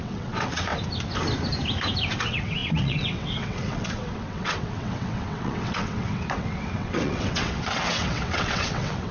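Scattered light knocks and clatter of hands working on a wooden frame, with a rustle of plastic tarp about seven and a half seconds in. A short flurry of high chirps comes about one and a half to three and a half seconds in.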